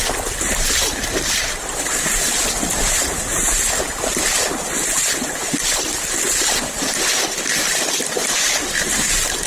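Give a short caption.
Wading through shallow marsh water among dry cattail stalks: irregular sloshing steps and rustling stalks, with wind noise on the microphone.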